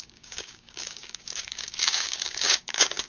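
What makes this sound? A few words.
card pack wrapper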